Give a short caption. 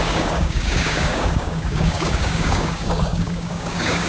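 Wind buffeting the microphone in a steady low rumble.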